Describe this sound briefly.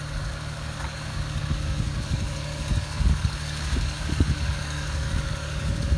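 Suzuki Carry kei truck's small three-cylinder engine idling steadily.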